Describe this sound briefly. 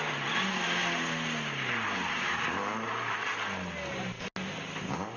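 Rally car engines revving hard, the engine note climbing and falling again and again as the cars accelerate and change gear.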